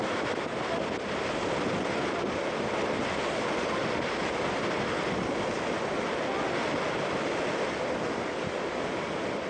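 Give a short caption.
Catamaran ferry under way: a steady rush of water along the hulls over the drone of its engines, with wind buffeting the microphone.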